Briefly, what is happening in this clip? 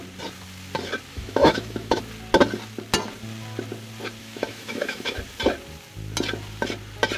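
A perforated metal spatula scraping and clinking against a large steel pan as crumbled fried fish is stir-fried, with a light sizzle underneath.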